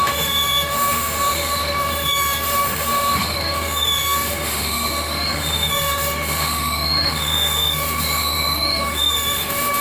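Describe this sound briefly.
Auger piling rig running on site together with a mini excavator: a low diesel engine note under a steady, high-pitched whine, with irregular short high chirps over the top.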